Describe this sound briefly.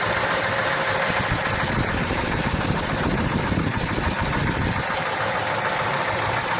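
A car engine idling steadily, a low uneven rumble under a constant hiss of background noise.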